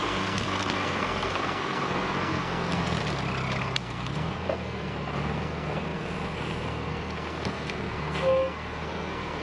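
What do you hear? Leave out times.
Oshkosh dump truck's Cummins 6BT diesel engine running as the truck is driven, its note shifting in steps. Branches and brush crack and scrape under and against it.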